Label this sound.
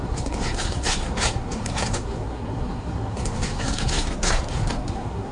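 card pack wrapper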